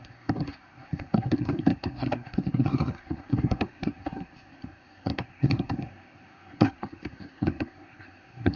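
Computer keyboard typing: rapid, irregular keystroke clicks in short bursts with brief pauses, over a faint steady hum.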